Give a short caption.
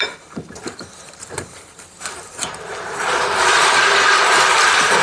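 Metal clicks and clinks as the brake caliper and its bolts are handled and offered up to the rear disc.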